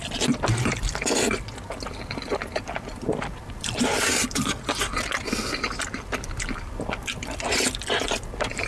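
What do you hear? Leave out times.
A person slurping long noodles.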